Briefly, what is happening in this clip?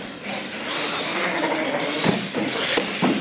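Radio-controlled monster truck driving on a concrete floor, its motor rising and falling in pitch with the throttle.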